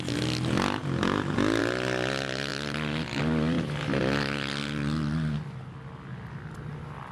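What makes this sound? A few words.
quad bike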